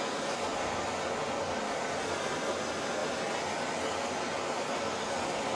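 BernzOmatic handheld gas torch burning with a steady hiss as its flame heats a copper-and-brass joint for silver brazing.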